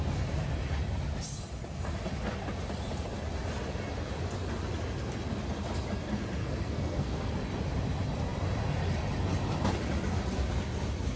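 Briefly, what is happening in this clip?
Freight train railcars rolling on the track: a steady, heavy rumble of wheels on rail, with a few faint sharp clicks now and then.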